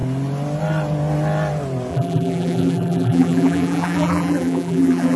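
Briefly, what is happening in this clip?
4x4 SUV engine revving hard under load as it pushes through deep mud, its pitch rising and falling with the throttle.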